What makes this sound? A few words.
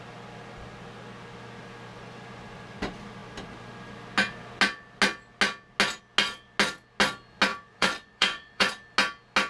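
welder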